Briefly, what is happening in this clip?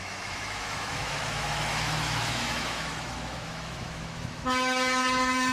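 Tatra 815-7 fire engine's diesel engine running as the truck pulls away and drives past, growing louder as it passes.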